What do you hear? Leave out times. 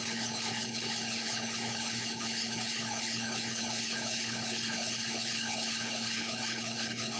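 Wire whisk stirring thick gravy in a cast-iron skillet, a continuous quick scraping of the wires against the iron bottom as the gravy is brought up to the boil. A steady low hum runs underneath.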